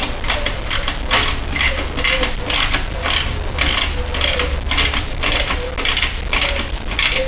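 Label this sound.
clicking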